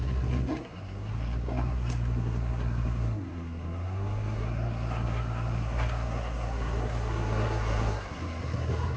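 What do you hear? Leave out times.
Diesel engine of a JCB 3DX backhoe loader revving up and falling back again and again as it digs and lifts soil with its front bucket, over a tractor's diesel engine running.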